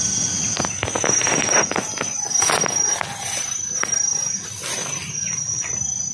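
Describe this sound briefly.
A forest insect's high call in short, evenly spaced pulses, over footsteps crackling through leaf litter and twigs.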